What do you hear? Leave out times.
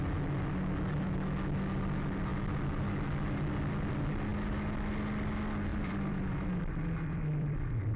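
Rally car engine heard from inside the cabin, running hard at a fairly steady high pitch with small shifts in revs.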